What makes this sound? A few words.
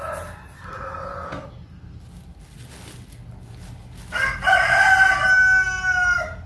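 rooster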